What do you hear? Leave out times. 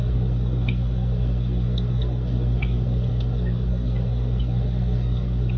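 Aquarium filter running.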